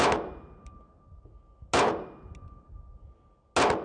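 Three pistol shots about two seconds apart from a custom Atlas Gunworks 9mm carry pistol firing 115-grain rounds loaded with small pistol primers. Each shot is sharp, with a short fading tail.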